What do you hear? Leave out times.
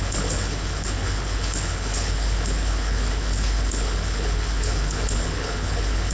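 Computer mouse clicking: faint, irregular single and paired clicks over a steady low hum.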